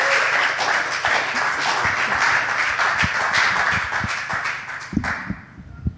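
Congregation applauding, a dense patter of clapping that dies away about five seconds in. A few low knocks follow near the end.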